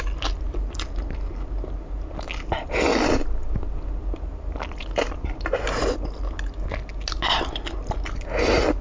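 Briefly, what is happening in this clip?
Close-miked eating of hot and sour glass noodles.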